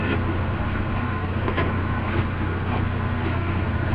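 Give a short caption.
Someone chewing a crunchy Keebler Fudge Stripes cookie: scattered, irregular small crunching clicks over a steady low electrical hum.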